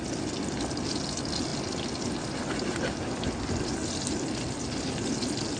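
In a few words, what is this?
water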